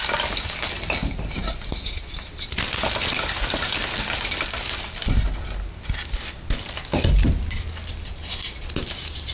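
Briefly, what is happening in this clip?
Hands crushing and crumbling blocks of reformed gym chalk: a continuous dry crunching and grinding, with crumbs and powder falling onto the pile and a few sharper cracks as chunks break.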